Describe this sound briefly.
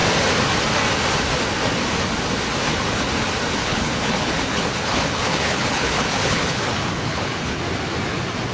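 Waterfall on the Skógá river: a continuous rush of heavy water plunging over a rock lip into a canyon.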